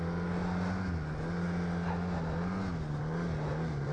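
Arctic Cat F1100 snowmobile's four-stroke twin engine running loudly while carving in powder. It runs steady at first, then rises and dips in pitch about five times over the last three seconds.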